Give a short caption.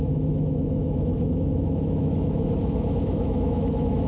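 358 small-block V8 of a dirt modified running at low, steady revs as the car rolls at about 30 mph, heard from inside the cockpit. The pitch holds nearly level throughout, with no hard acceleration.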